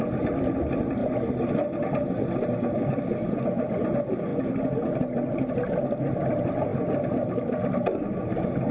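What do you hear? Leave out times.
Steady muffled underwater rumbling and bubbling from a diver at work in a water-filled tank during wet welding, heard through a camera's waterproof housing.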